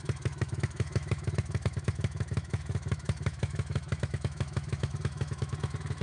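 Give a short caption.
Small single-cylinder engine of a Husky youth ATV starting on the handlebar starter button and settling into a steady, fast-pulsing idle.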